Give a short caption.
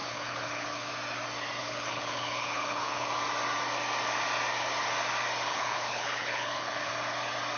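Handheld Revlon hair dryer running continuously, a steady blowing whine with a thin tone on top, blowing across wet acrylic paint on a canvas.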